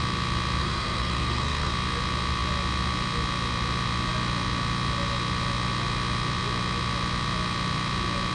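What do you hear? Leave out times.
Steady electrical buzz and hum from a vintage Admiral television's speaker while the station shows a still slate and sends no programme sound.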